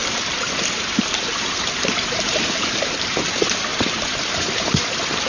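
Steady, faint trickle of running stream water. Two sharp knocks near the end stand out above it.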